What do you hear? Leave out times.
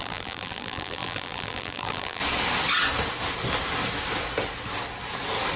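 Hands working conditioner through wet, thick locs, with a clear plastic shower cap crinkling as it is handled: a steady rustling and crackling with many small clicks, and a sharper crackle near the two-thirds mark.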